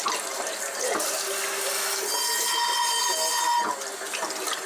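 Water running from a kitchen faucet sprayer and splashing into a small stainless steel bowl as it is rinsed out.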